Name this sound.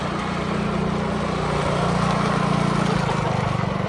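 motor scooter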